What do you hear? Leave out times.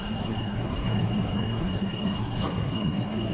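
Steady whirring hum of a kitchen appliance running, with a thin high steady tone over it and a few faint clicks.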